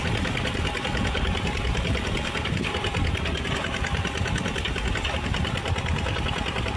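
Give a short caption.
Kubota RT140 single-cylinder diesel engine running steadily with a rapid knocking beat, working the tractor through a muddy field.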